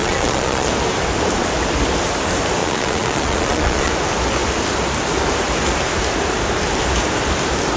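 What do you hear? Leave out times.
Steady, even rush of a fast-flowing river, with no breaks or changes.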